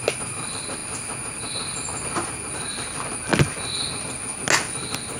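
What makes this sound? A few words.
insect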